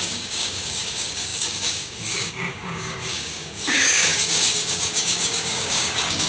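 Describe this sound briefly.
Scratching and rubbing on a wooden board in short, irregular scrapes.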